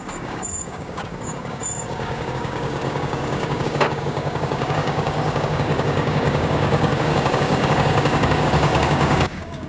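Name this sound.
vehicle engine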